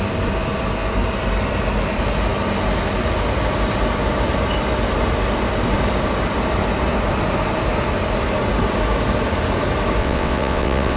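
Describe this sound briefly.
Steady mechanical hum over a constant noisy background, unchanging throughout, with no distinct events.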